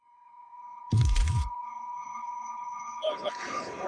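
A steady 1 kHz reference tone fades in, with a loud low thump about a second in lasting about half a second. A little after three seconds the tone cuts off and the chatter of a crowded hall takes over.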